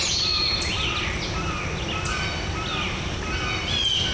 Soundscapes > Nature
Hot summer woods hawk Deer snort Little Grassy RTR Trail July 2 2025
A busy recording made in heavy woods of the Crab Orchard National Wildlife Refuge in southern Illinois, on Wednesday July 2 2025. Like most deciduous forests in the northern hemisphere, summer is when the majority of birds are the warblers and other migrants that live in central America and the Caribbean in winter. During summer, these birds invade these full-of-food forests to gorge on insects and raise a family. For those of you interested in the names of some of the birds that you hear on this audio clip, they are, in no particular order: Indigo Bunting, Eastern Towhee, Red-Shouldered Hawk, Red-Eyed Vireo, Blue Jay, Acadian Flycatcher, and a Hooded Warbler. Also noteworthy in this recording occurs at 40 seconds in, 44 seconds in and again at 52 seconds in. These are the times a male Deer expresses his unhappiness at my being there.! Startled me as I stood there surrounded by thick forests. But, after all, I was in his living room. Recorded with Sound Devices 702 audio recorder.
Birds, Forest, Nature, naturesound, Summer